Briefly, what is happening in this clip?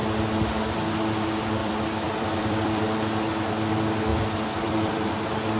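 Steady mechanical hum with a rushing noise over it, even and unchanging throughout, like a fan or motor running continuously.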